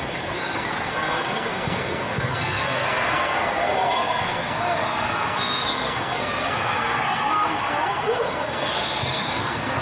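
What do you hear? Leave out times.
Volleyball hall din: many voices of players and spectators calling out and talking at once, with ball hits and thuds on the court, echoing in a large hall. Short high squeaks, typical of shoes on the court, come through at intervals.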